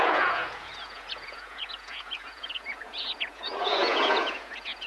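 Birds chirping and calling in the bush. A loud rushing noise swells and fades at the start, and a softer one rises and falls about four seconds in.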